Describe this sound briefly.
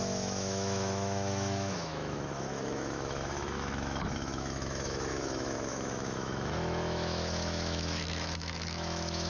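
Gas string trimmer engine running at high throttle while its line cuts grass.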